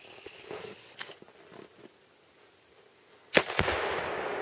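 Tannerite charge under a flat-screen TV detonating: one sharp, loud blast about two thirds of the way in, followed by a rushing noise with scattered sharp cracks.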